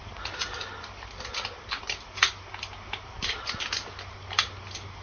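Foil wrapper of a Pokémon card booster pack crinkling in a child's fingers as he struggles to tear it open: quiet, irregular sharp crackles.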